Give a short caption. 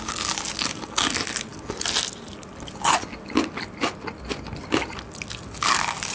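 Crispy Korean market-style whole fried chicken being bitten and chewed close to the microphone. Its crust gives many sharp crunches one after another.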